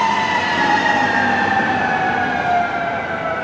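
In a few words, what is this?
siren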